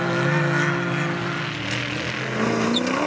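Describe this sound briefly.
Several 4x4 off-road rally cars driving hard in turn on a dirt course, their engines revving up and falling away again and again as they accelerate and change gear.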